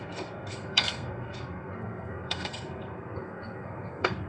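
A spoon clicking and scraping against a clay kadhai while stirring whole spices and dried red chillies frying in oil, about ten short knocks, the loudest about a second in, over a steady low hiss.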